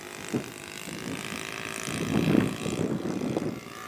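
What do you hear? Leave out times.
Propeller-driven biplane's engine running as it takes off and flies overhead. It swells and fades several times as the plane passes and turns.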